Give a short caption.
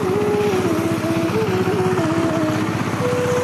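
Power tiller's single-cylinder diesel engine running under load as the tiller is driven over rice straw to thresh paddy, its pitch wavering up and down with the load.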